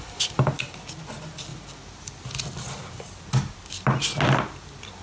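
Hands handling a cardstock pop-up piece and a roll of tape: scattered short taps and rustles, a few near the start and a busier cluster about three and a half to four and a half seconds in, as tape is pulled off and pressed onto the paper.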